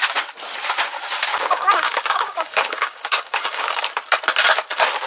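Cardboard and plastic wrap crackling and tearing as a taped box is cut open with a knife and its flaps pulled apart, a dense run of rustles and sharp cracks.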